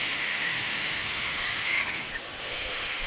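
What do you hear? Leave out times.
Corded angle grinder with its disc cutting into the steel frame of a shopping cart: a continuous grinding screech, broken by a few short pauses as the disc comes off the metal and the motor speed dips and rises.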